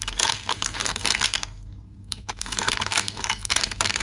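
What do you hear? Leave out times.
Plastic soap-bar wrapper being crinkled and torn open by hand, in three long stretches of crackling and tearing.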